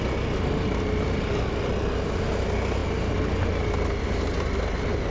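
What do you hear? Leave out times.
Motorcycle riding off-road on a dirt trail: a steady engine drone with a heavy low rumble, cutting in abruptly a moment in.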